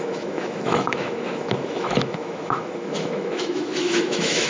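Handling noise as a phone is set up for filming: about five sharp taps and knocks in the first three seconds, over a steady low hum, then a brief rustle near the end.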